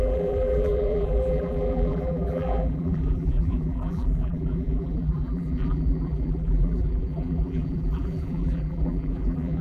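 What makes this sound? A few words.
train whistle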